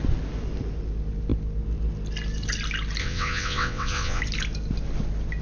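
Water poured from a pottery jug over a pair of hands, splashing and trickling into a pottery bowl for a couple of seconds. Near the end come two light knocks with a short ring.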